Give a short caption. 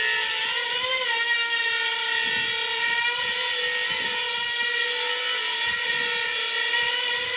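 Coaxial copter's motors and rotors whining steadily in a hover.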